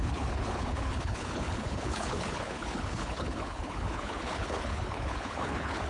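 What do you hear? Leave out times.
Wind buffeting the microphone over the steady rush of water along the hull of a small trimaran under sail in light wind. Now and then a brief slap or knock stands out.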